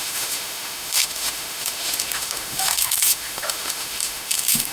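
Chopped green onions dropped by hand onto raw eggs in a hollowed gourd: a few sharp light clicks and taps over a quiet outdoor background, the loudest about a second in and a small cluster around the middle.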